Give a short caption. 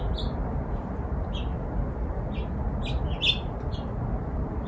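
Small songbirds chirping.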